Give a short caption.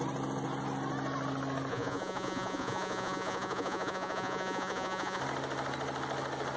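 Light helicopter with a two-bladed main rotor flying low overhead, its engine and rotor making a loud, steady drone.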